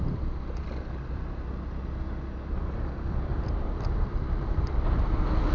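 Steady low rumble of wind on the microphone and road noise from a vehicle moving along a road, with a low hum that falls in pitch near the end.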